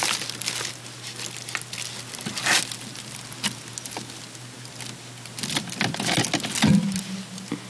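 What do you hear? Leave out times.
Ragdoll cat rummaging through clothes in a plastic storage bin and a wicker basket on wire closet shelves: scattered rustling, crinkling and scratching.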